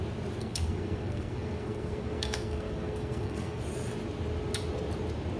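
About four sharp clicks and cracks from a crab meal being eaten by hand, over a steady low hum.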